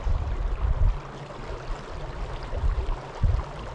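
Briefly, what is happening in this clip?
Small shallow mountain stream running over rocks, a steady trickling wash.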